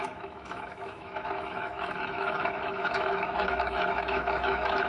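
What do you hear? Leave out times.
Worn Vittorazi Atom80 paramotor reduction drive (redrive gearbox) turning, a steady whine and drone with a dense rattle of clicks over it: the sound of a redrive that needs rebuilding.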